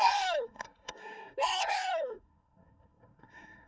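A man's loud, high-pitched laughter in long whoops that slide down in pitch, loud enough to clip, stopping about two and a half seconds in.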